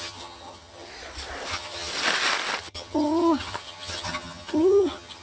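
Rustling of leafy branches and plants being handled. Then, after a cut, a woman's voice makes two short hums, the second rising and falling.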